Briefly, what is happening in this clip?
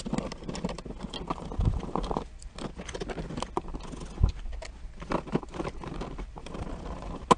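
Stiff electrical wires and plastic wall switches being crammed back into a crowded wall electrical box: irregular scraping, crackling and small clicks of plastic and wire, with a screwdriver at the switch mounting screws.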